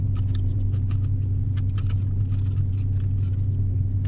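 A car engine idling with a steady low hum, under a run of short crisp clicks and crackles from a plastic spoon in an ice-cream cup and crunchy pretzel pieces being chewed.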